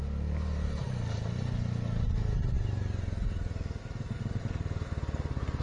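Small motorcycle engine running, its note shifting as the bike rides a rough dirt path, growing louder near the end as it comes closer.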